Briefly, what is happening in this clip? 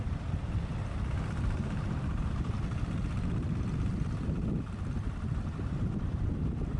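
Strong wind buffeting the microphone over the steady wash of heavy surf breaking on the shore.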